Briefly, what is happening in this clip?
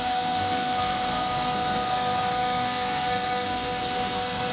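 Steady droning hum: a few held tones over an even hiss, unchanging throughout.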